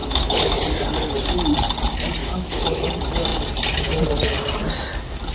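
A metal shopping cart rolling along a store aisle, its wheels giving a low rumble and irregular light rattles, with a faint voice in the background.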